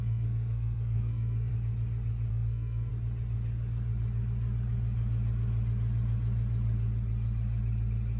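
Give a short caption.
The 1966 Oldsmobile Starfire's 425 cubic-inch V8 with four-barrel carburettor idling steadily.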